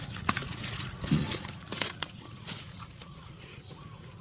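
Macaques eating fried chicken: sharp crunching and clicking bites for the first two seconds or so, then quieter chewing.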